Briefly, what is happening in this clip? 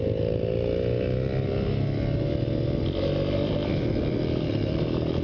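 Small ATV (quad bike) engines running.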